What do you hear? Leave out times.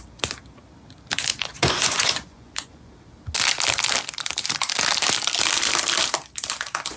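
Clear plastic wrapper around a scone crinkling and rustling in irregular bursts as it is opened and handled.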